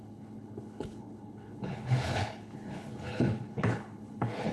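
Objects being handled close to the microphone: about five light knocks and clacks with a short rubbing noise, over a low steady hum.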